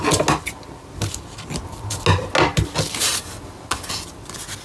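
Hand stitching on paper: thread being pulled through and the paper handled, with rustling and a few sharp clicks, the two loudest close together about two seconds in.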